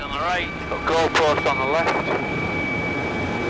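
Helicopter cabin noise: a steady high turbine whine over the running rotor, heard from inside as the air ambulance comes in to land.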